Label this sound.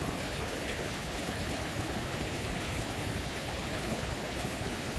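rushing noise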